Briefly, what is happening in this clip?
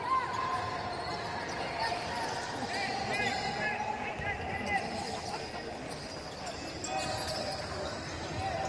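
Basketball being dribbled on a hardwood court during live play, with short sneaker squeaks and a steady murmur of crowd voices echoing in the gym.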